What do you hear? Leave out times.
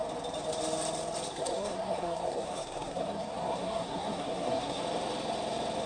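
Walk-behind petrol rotary lawn mower running steadily while it is pushed across the grass.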